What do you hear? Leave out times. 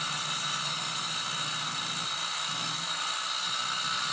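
SkilSaw Medusaw 7-inch worm drive concrete saw running steadily as its diamond blade cuts along a line in a concrete slab: a steady high whine over a rough hiss.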